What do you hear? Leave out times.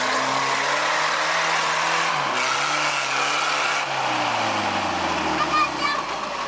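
Off-road jeep's engine pulling under load up a steep dirt climb.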